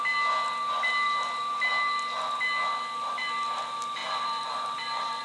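Model train cars rolling past on the track, with a steady high whine and a squeal that comes and goes about every three quarters of a second.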